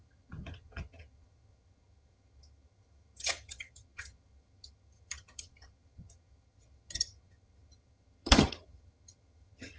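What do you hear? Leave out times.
Plastic back cover of a Samsung Galaxy M20 snapping onto the phone's frame.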